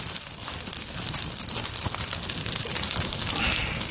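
Small kindling fire of dry twigs and needles crackling with many irregular sharp snaps as it catches, along with the rustle of twigs being pushed into it.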